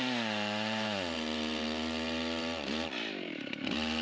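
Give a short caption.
Large Stihl Magnum two-stroke chainsaw cutting through a big catalpa log at full throttle, its engine pitch sagging and recovering as the chain bites.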